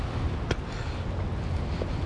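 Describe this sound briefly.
Wind rumbling on the microphone over the wash of small waves lapping against shoreline rocks, steady throughout.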